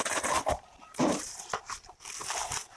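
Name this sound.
packaging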